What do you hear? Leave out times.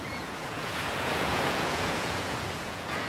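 Rushing water like surf, a steady wash of noise that ebbs and swells slowly.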